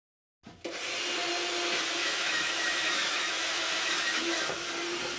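Cordless drill running at a steady speed, boring a pilot hole into a wooden drawer front. It starts abruptly under a second in and cuts off sharply near the end.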